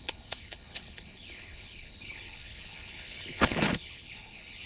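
Outdoor garden ambience: a steady faint high drone of insects, a quick run of light clicks in the first second, and one louder scuff of a step on pebbly, scratched-up soil about three and a half seconds in.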